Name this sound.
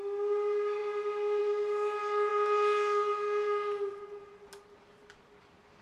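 steam whistle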